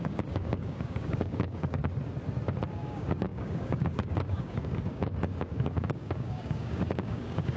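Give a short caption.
Aerial fireworks display: a continuous barrage of shell bursts, with bangs and crackle packed close together over a steady low rumble.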